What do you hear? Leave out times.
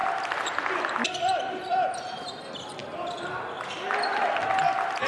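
Live basketball court sound: a ball bouncing on the hardwood floor, sneakers squeaking in short chirps, and scattered players' voices.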